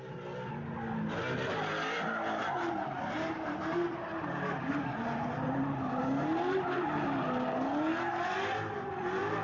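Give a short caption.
V8 muscle cars doing burnouts: engines held high in the revs, the pitch wavering up and down, over squealing, spinning rear tyres. Several short clips follow one another.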